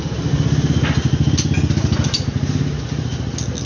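Motorcycle engine idling with a fast, even low pulse that fades in the last second, with a few sharp clicks over it.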